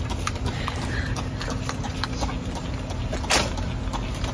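Hand-held plastic spray bottle squirting water: one short spritz about three and a half seconds in, with a few faint clicks before it.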